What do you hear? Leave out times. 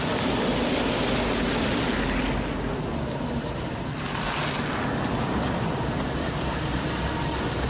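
Cars driving past on a street, the rushing engine and tyre noise swelling and fading several times as they go by, over a low rumble.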